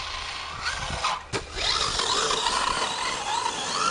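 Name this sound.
RC truck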